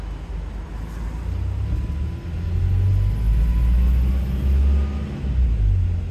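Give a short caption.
Alexander Dennis Enviro400 MMC hybrid double-decker bus on the move, heard from inside on the upper deck: a low drive rumble with a thin, steady electric-motor whine.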